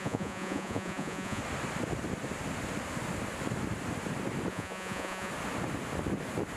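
Pacific Ocean surf breaking and washing over a flat rock ledge, a steady rushing wash of water, with wind buffeting the microphone.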